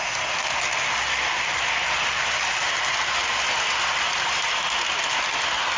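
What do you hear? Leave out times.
Model train running on its track: a steady whirr of the locomotive's motor, gears and wheels on the rails.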